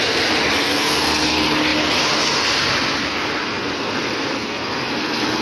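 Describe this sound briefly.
Cars passing on a rain-soaked road, their tyres hissing on the wet pavement.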